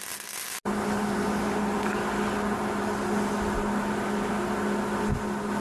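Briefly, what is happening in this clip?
Stick (arc) welding on steel plate: the arc crackles and hisses in several separate runs.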